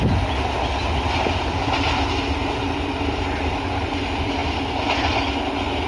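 Diesel multiple-unit passenger train running away along the line, its rumble and engine hum fading slowly, with a wheel knock just after the start.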